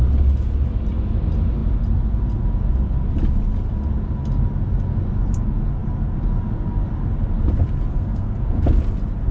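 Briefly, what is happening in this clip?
Low, steady rumble of a car's engine and tyres heard from inside the cabin.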